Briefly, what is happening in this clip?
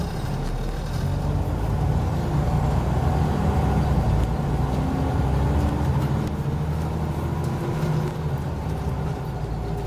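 Diesel engine of a Scania OmniCity N94UD double-decker bus, heard from inside the saloon as a steady low rumble.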